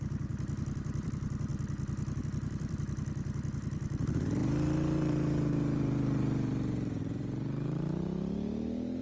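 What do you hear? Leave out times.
Honda Rebel CMX1100's parallel-twin engine through a Coffman Thunder aftermarket exhaust.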